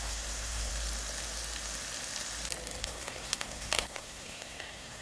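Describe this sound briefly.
Shredded potato and egg frying in a little oil in a non-stick pan: a steady, high sizzle.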